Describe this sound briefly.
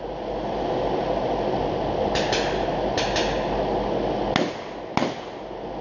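Rapid gunfire from a shooter working through a shooting stage.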